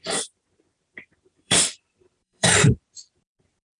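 Three sudden bursts of breath from a person: a softer one, then two loud ones about a second apart.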